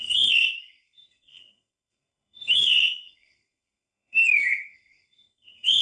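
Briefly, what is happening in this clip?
Black-capped lory (Lorius lory) calling.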